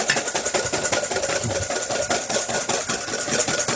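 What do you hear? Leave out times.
Wire whisk beating egg whites in a stainless steel mixing bowl, a rapid, even run of metal clicks and scrapes. The whites are being whipped toward soft peaks and are turning frothy.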